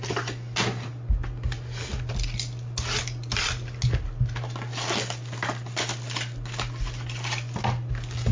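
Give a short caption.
Trading cards in hard plastic holders and card packs being handled: scattered sharp clicks and taps of plastic on plastic.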